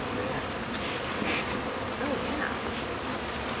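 Honeybees from a freshly installed package buzzing around the hive in a steady drone.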